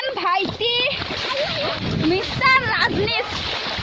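High voices chattering, with a stretch of splashing in muddy water in the middle.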